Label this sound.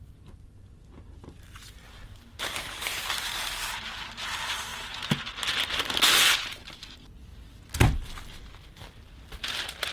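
paper crinkling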